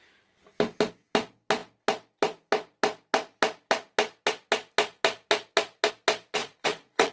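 Hammer driving a nail through a leather-wrapped rope end into a wooden shield board: an even run of quick strikes, about three and a half a second, starting about half a second in.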